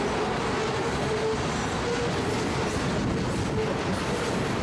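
Freight train's covered hopper cars rolling past: a steady rumble and rattle of steel wheels on the rails, with a faint wavering squeal that comes and goes.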